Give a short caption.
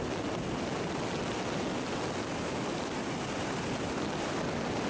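Wind buffeting the microphone of a camera riding low on a moving boat, with water rushing and splashing past the hull in a loud, steady rush.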